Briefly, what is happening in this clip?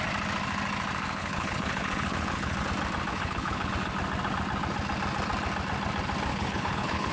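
Yanmar TF85 single-cylinder diesel engine on a two-wheel hand tractor running steadily with a fast putt-putt beat, under load as it drags cage wheels through paddy mud.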